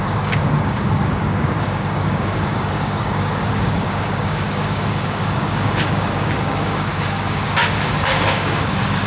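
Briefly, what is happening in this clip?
Mobile crane's diesel engine running steadily at an even speed. A few sharp clanks sound over it.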